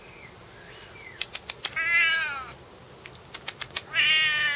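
Ginger tabby cat meowing twice: a shorter meow falling in pitch about one and a half seconds in, then a longer, drawn-out meow near the end. A few sharp clicks come just before each meow.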